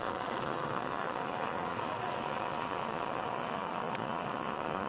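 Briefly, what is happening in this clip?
Military transport helicopter hovering: loud, steady rotor and turbine noise.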